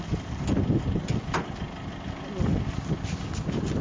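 Wire cage trap rattling and clinking as it is handled and lifted off a pickup's tailgate, with a few sharp metallic clicks, over a low steady rumble.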